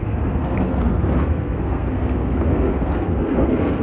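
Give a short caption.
Aircraft passing overhead.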